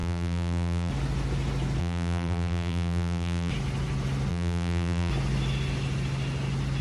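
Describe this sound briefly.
Helicopter engine and rotor running steadily in flight, heard from inside the cabin: a loud, unchanging low drone over a constant rush of noise.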